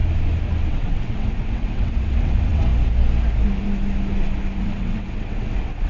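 Bus engine and road noise heard from inside the cabin while the bus is moving: a steady low drone with a humming tone that drops a little in pitch about three and a half seconds in.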